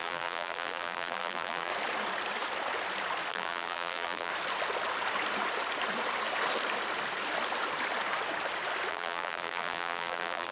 Stoumont, Belgium - Surface movement
Water sounds from the Amblève river running near Stoumont, in the Ardennes, Belgium.
Liège, Wallonie, België / Belgique / Belgien